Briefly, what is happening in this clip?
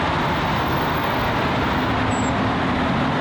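Steady, loud freeway traffic noise: cars and trucks passing close by, with tyre roar and engine hum.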